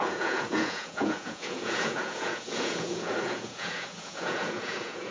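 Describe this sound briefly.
A man's heavy, uneven breathing.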